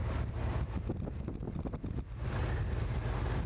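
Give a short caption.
Steady low hum of a ship's engine running, with wind rushing over the microphone.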